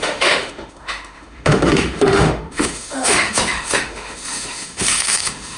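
Plastic wrapping and cardboard packaging being handled, with irregular crinkling, crackling and a few light knocks.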